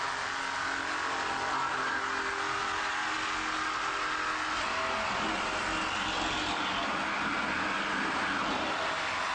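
Corded 15-amp Milwaukee Sawzall reciprocating saw running steadily at speed, its blade cutting into a cast brass statue.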